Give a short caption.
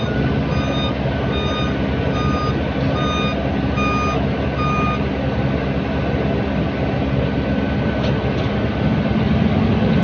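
Diesel engine of an asphalt paver running steadily.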